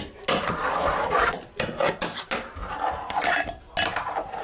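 Fingerboard rolling over wooden ramps and a wooden table, with sharp clacks as the deck pops and lands, then is caught.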